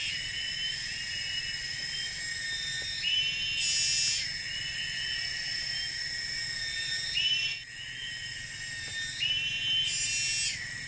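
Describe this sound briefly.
Forest insect chorus: several high, steady shrill tones held throughout.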